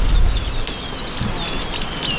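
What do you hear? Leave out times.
Savanna ambience: many small birds chirping and a steady high insect buzz, with a few low rumbles.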